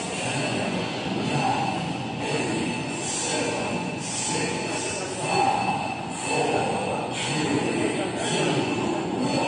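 Indistinct voices over a steady rushing background noise.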